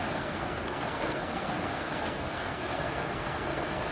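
Inline skate wheels rolling on a smooth concrete floor, a steady rolling noise.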